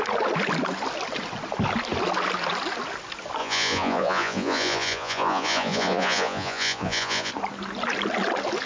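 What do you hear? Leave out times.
Lake water splashing and slapping irregularly against the hull of a moving canoe as it is paddled through light chop.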